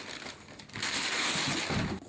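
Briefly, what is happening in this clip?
Wrapping paper being torn and crumpled off a present, in three long rustling stretches with short pauses between.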